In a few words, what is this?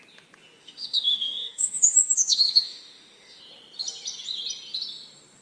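bird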